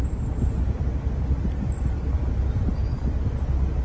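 Car air conditioning blowing cold air hard out of the dashboard vent, a steady rush over the idling engine's low hum, heard inside the cabin. The compressor has just been repaired and is cooling again.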